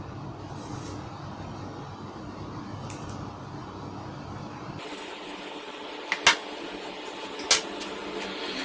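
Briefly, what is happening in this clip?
Sharp taps and clicks of a paper tape roll and a pencil being handled and set down on a plywood drawing board, about six in all, over a steady background noise.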